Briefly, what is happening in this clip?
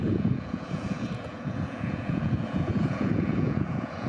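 Case International Axial-Flow 1660 combine harvester working through barley, its engine and threshing machinery running with a steady drone and a faint whine.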